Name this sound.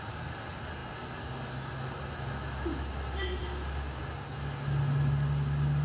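background rumble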